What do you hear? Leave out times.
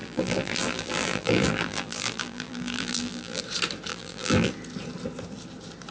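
Bangles clinking on a wrist and a thin clear plastic sheet crinkling as hands handle it against a cardboard box, in a stream of irregular clicks and rustles.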